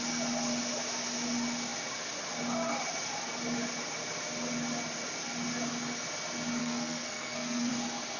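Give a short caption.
Sawdust briquetting plant machinery running: a steady loud hiss of blower fans and airflow.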